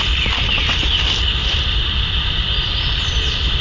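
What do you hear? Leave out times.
Steady chirring of insects over a low rumble.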